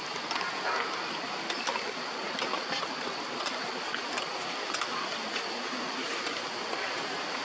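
Outdoor forest ambience: a steady hiss with a faint, high, steady drone, broken by scattered sharp clicks and ticks.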